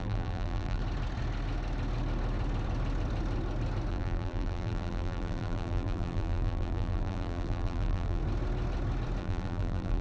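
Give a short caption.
1949 International TD24 crawler dozer's naturally aspirated 1091-cubic-inch UD1091 diesel engine running steadily.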